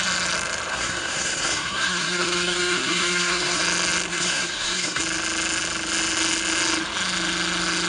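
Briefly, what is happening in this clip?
SsangYong engine idling just after a start, with its power steering pump running.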